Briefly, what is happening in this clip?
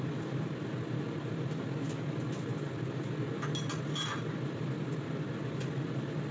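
A ladle and utensils clinking against a stainless steel soup pot and a bowl over a steady low hum.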